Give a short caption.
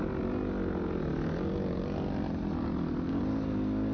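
Dirt bike engine being ridden, its pitch rising and falling with the throttle.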